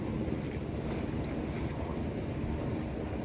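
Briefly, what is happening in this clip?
Steady wind on the microphone with sea surf washing against the shore rocks.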